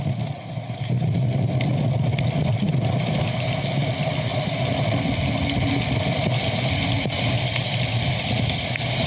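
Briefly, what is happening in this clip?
Road noise from riding a bicycle in motor traffic.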